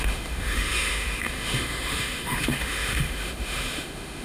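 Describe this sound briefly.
Low, faint rumble inside a glider's closed cockpit, with a few sharp clicks and knocks.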